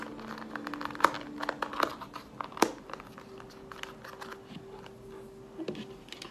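Plastic wrapping on small L.O.L. Surprise doll pieces crinkling and rustling as it is peeled and torn open by hand, in irregular clicks and crackles.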